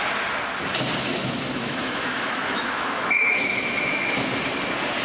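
Ice hockey game sounds: a single sharp knock about a second in, then a referee's whistle blown with one steady blast of about a second just after the midpoint, over steady rink noise.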